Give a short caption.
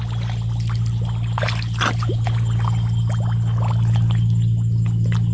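Wet mud and shallow water squelching and splashing as mud is dug and scooped out by hand.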